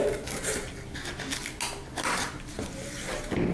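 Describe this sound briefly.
Scissors snipping through corrugated cardboard.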